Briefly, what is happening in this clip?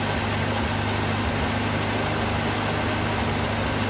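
Ford 8N tractor's four-cylinder flathead petrol engine starting up and running steadily, cold, on its freshly rebuilt carburetor and readjusted governor.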